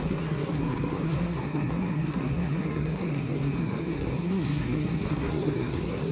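A JCB excavator's diesel engine running steadily while the machine works.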